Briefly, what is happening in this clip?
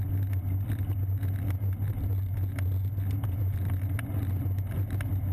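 Steady low rumble of wind and road vibration picked up by a seat-post-mounted GoPro Hero 2 on a moving bicycle, with faint scattered ticks from bumps in the pavement.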